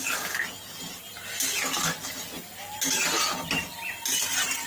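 Metal spatula scraping and knocking against a metal kadai while stirring a thin curry: a few short, quiet scrapes and clicks, with a quick cluster near the end.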